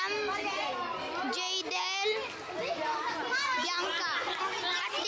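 A group of students chattering and calling out over one another in high-pitched young voices.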